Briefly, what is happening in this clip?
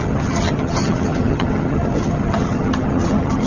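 Paracord strands rustling and rubbing as they are pulled and worked tight by hand, with faint scattered clicks over a steady low hum.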